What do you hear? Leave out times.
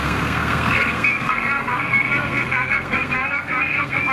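Uttar Pradesh state transport buses idling in a bus depot, a low steady engine rumble under the overlapping chatter of many people. It starts suddenly after a brief gap.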